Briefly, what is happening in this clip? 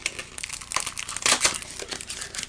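Wrapping of a pack of stickers crinkling and crackling in irregular bursts as fingers pick and pull at it, struggling to get it open.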